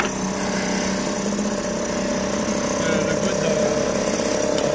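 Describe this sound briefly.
Small Mercury outboard motor running steadily, pushing a heavily laden inflatable dinghy.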